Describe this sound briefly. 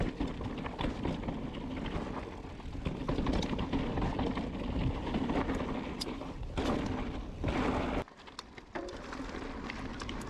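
Mountain bike ridden fast over a dirt and gravel trail: a steady rush of wind and tyre rumble with frequent knocks and rattles from the bike over bumps.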